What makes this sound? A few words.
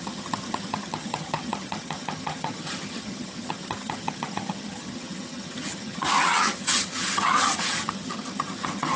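drawing on paper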